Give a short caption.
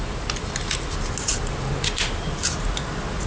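Scattered small clicks and plastic knocks as USB plugs are pushed into a little plastic USB voltage-current tester and a plug-in charger.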